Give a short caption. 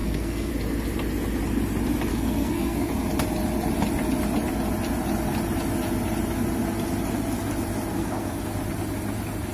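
Heavy diesel engines of a Komatsu PC200 excavator and the loaded dump truck it is shoving through deep mud, running steadily under load.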